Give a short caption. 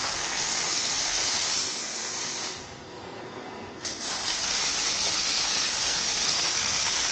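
Panasonic robotic arc welder striking its arc and welding with a steady hiss.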